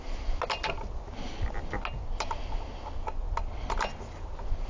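Irregular sharp metal clicks and clinks of a chainsaw scrench working the bar nuts on the side cover of a Stihl MS271 Farm Boss chainsaw, tightening them back up after the chain tension has been set.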